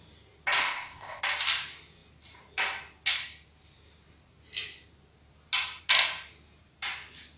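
Slivered almonds and pistachio pieces dropped one at a time into a metal tray, each landing with a short, sharp click. There are about a dozen clicks at irregular intervals.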